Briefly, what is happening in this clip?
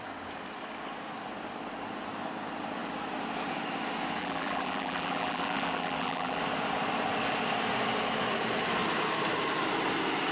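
NSW TrainLink XPT approaching and passing.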